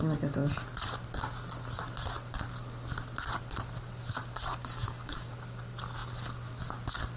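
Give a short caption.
Oracle cards being shuffled by hand: irregular quick clicks and flicks of card stock.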